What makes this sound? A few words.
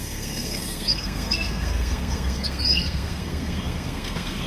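birds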